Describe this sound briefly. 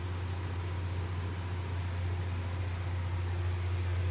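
Rice milling machine running with a steady low hum, together with the hiss of milled rice pouring from its outlet chute into a paper sack.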